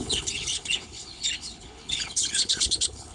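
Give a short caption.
Budgerigars chirping and squawking in short bursts of rapid, high-pitched calls.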